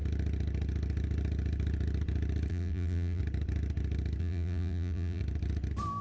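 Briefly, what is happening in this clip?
Harley-Davidson Iron 883's air-cooled V-twin, fitted with a Gallop Flying Comet 2-into-1 exhaust, being started.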